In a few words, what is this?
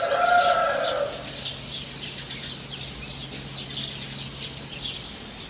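rooster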